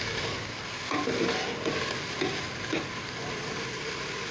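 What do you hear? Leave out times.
Sliced onions, tomato and green chilli sizzling as they fry in a metal pot, stirred with a steel ladle that clinks and scrapes against the pot.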